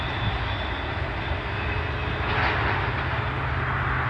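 CN freight train rolling along the track some distance off: a steady low rumble with a rushing noise over it.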